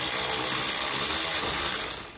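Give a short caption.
Cordless power ratchet with an extension running to back out a T30 Torx screw holding a headlight.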